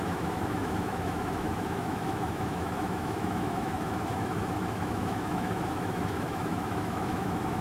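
Steady background hum and hiss with a constant mid-pitched tone, unchanging throughout, from a running machine such as a room fan or cooling unit.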